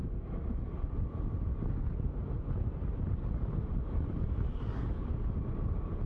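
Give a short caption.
Steady wind rush on the microphone of a moving scooter, a low rumble over the scooter's engine and road noise.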